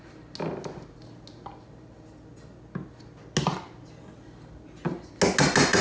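Wire whisk clinking against a ceramic bowl of beaten egg: a few scattered taps, then a quick run of about six strokes near the end.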